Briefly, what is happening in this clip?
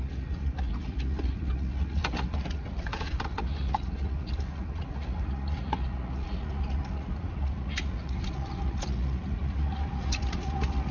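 Someone eating a salad: scattered clicks, taps and crunches of a fork and plastic container and chewing, over a steady low hum inside a car.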